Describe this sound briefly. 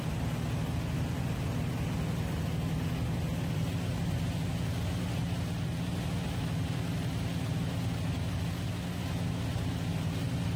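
Twin gasoline inboard engines of a 1978 Carver 28 cabin cruiser running under way, with the rush of wake and wind over them.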